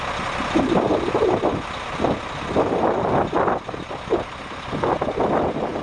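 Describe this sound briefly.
Cummins M11 six-cylinder diesel engine of a 1998 Ford LT9511 dump truck running while the hydraulic hoist lowers the raised dump body, with an uneven rise and fall in level.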